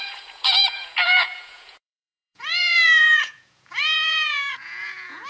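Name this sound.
flamingo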